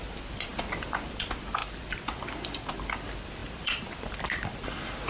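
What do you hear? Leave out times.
Biting and chewing a frozen fruit ice pop: irregular sharp crunches of ice between the teeth and chewing sounds, spaced out over the whole stretch.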